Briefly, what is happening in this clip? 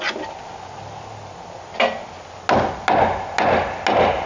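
Hammer driving nails into wooden strips on a cabin wall.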